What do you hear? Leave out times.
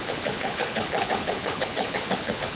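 Felting needle jabbing rapidly into wool over a foam felting pad.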